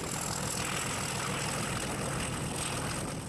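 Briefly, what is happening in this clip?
Diesel locomotive engine working under power, heard from the train window as a steady, heavy drone mixed with wind and running noise.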